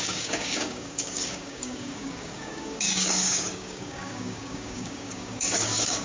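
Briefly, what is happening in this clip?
A metal spatula scrapes and knocks against an aluminium kadai as raw mango slices are stirred through sugar syrup, with the syrup bubbling underneath. The scraping comes in short runs.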